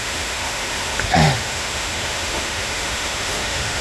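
Steady rushing of falling water. About a second in there is a single short sound that falls in pitch.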